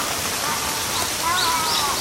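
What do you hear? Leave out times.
Steady rain pattering on an umbrella, with birds calling over it.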